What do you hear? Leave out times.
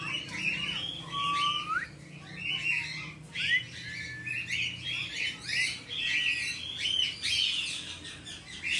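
Aviary birds chirping and twittering without pause.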